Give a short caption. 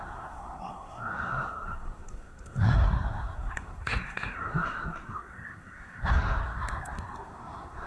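Slow, breathy exhales close to the microphone, several in turn.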